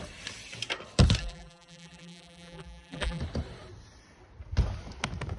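Mountain bike on a dirt jump: four heavy thuds of the tyres hitting the ramp and the landing, with sharp clicks and rattles from the bike between them.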